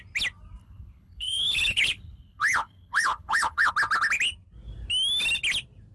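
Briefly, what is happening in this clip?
White-rumped shama (murai batu) singing.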